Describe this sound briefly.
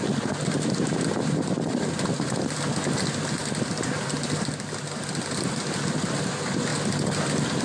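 Water spray and splashing on the sea surface beside a pole-and-line tuna boat, a steady rain-like hiss, over the low steady hum of the boat's engine.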